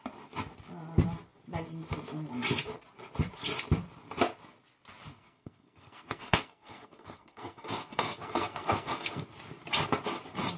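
Styrofoam box lid being worked loose by hand, the foam squeaking and creaking against foam in many short, irregular bursts: a grating, teeth-on-edge sound.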